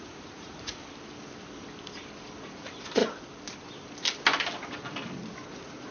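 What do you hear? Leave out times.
Mentos mints being worked out of their paper roll by hand, with a few scattered sharp clicks as candies drop onto a plastic folding table. The mints come out slowly.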